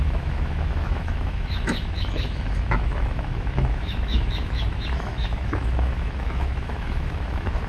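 Steady rain with scattered drops tapping, and a bird calling in two runs of short, high, quickly repeated notes, a brief one about one and a half seconds in and a longer one of about seven notes about three and a half seconds in.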